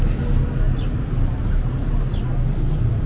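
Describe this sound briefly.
Busy street ambience: a steady low rumble of traffic with indistinct voices.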